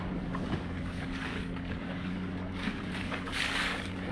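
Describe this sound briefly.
Small boat's engine humming steadily at low speed.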